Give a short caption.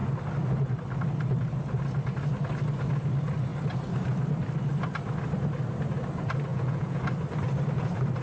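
Miniature steam locomotive running, heard from right behind the engine as a steady loud rumble.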